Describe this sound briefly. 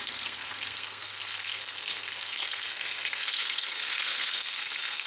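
Coated banana pieces deep-frying in hot oil in a shallow pan.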